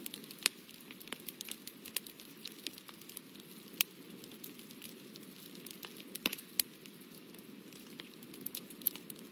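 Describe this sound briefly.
Paper being handled close to the microphone: a low rustle with scattered sharp crackles and clicks.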